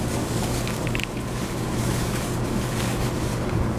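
Cabin noise inside a Keikyu New 1000 series electric train: an even rushing noise over a steady low hum, with a few brief clicks about a second in.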